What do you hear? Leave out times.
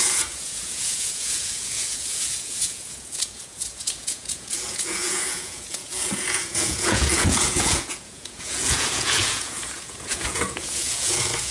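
Dry shredded-paper bedding rustling as a gloved hand scoops it from a box and scatters it over a worm bin, in irregular handfuls.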